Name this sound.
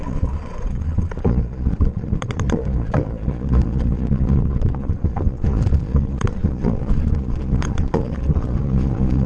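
mountain bike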